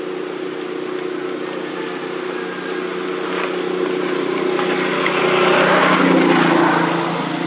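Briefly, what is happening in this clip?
A motor vehicle passing.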